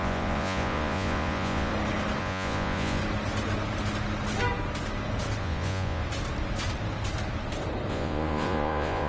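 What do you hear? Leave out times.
City street traffic noise.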